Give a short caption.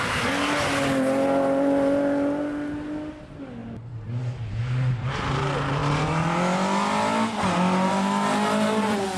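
Historic rally cars at full throttle, one after another, engines revving up and dropping back repeatedly through gear changes and corners, with tyre noise on a loose, wet surface.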